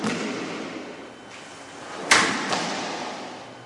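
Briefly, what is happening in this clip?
Japanese sword cutting through rolled, water-soaked tatami mat targets in diagonal test cuts.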